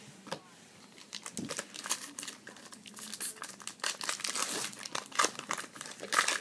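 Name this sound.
card pack wrapper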